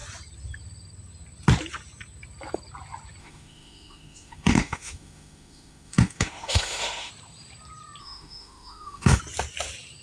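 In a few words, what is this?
coconuts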